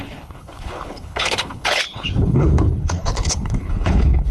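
Sharp clicks and knocks of a .50 BMG rifle being handled at the shooting bench, then a heavy, uneven low rumble of wind buffeting the microphone, with more knocks mixed in.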